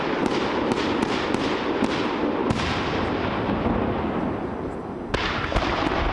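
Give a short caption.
Fireworks display.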